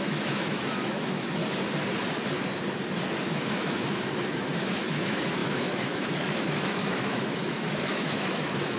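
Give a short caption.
Freight train of tank cars and boxcars rolling past close by.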